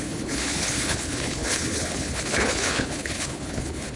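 Thin white plastic takeout bag crinkling and rustling as it is handled right against the microphone.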